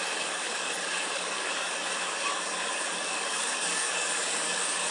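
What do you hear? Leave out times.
HanFa HFP200 portable core drilling rig running: a steady mechanical whir with a high hiss from its power unit and drill head.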